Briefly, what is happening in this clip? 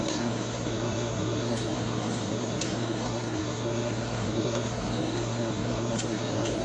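Steady background hum, with faint scattered clicks and wet smacks from eating fries dipped in a plastic cup of cheese sauce.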